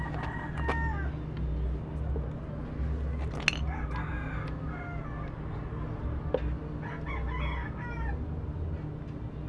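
A rooster crowing three times, each crow drawn out and falling off at the end. A few sharp clicks sound in between over a steady low hum.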